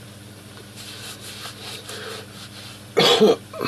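A person coughing: two loud coughs in quick succession about three seconds in, then a softer third.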